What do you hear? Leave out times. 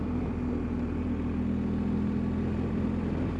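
BMW R1250 motorcycle's 1254 cc boxer-twin engine running steadily while under way on a city road: a constant low hum with road and wind noise.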